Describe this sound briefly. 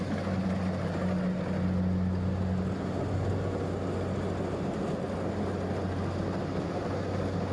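Kubota rice combine harvester's diesel engine running steadily under load as it cuts and threshes rice, with a steady deep drone.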